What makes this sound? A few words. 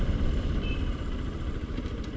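motorcycle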